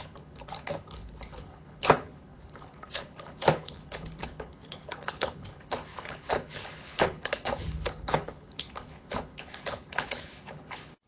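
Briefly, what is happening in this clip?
Thick fluffy slime being kneaded, pressed and stretched by hand in a glass bowl, giving a dense, irregular run of wet clicks and pops, with a few louder pops scattered through.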